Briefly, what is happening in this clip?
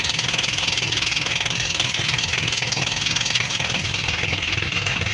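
Outrigger pump boat's engine running steadily, heard on board, with an even hiss over it.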